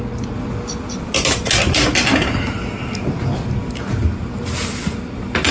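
Metal cutlery clicking and scraping against a ceramic dinner plate: a quick cluster of sharp clinks about a second in, and one more loud clink near the end.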